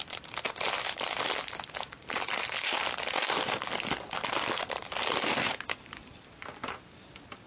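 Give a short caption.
Clear plastic wrapper crinkling and crackling as it is pulled open and peeled off a macaron.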